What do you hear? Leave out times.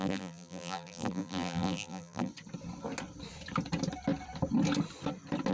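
Irregular clicks, knocks and rustling of hands working on a plastic water tank while an overflow float switch is tightened into a hole in its wall, with water splashing inside the tank.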